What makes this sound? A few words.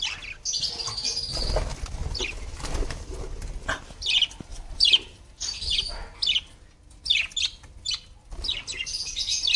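budgerigar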